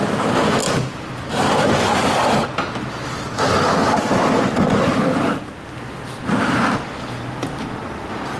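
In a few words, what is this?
paintbrush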